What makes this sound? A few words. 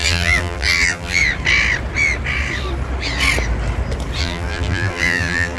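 bird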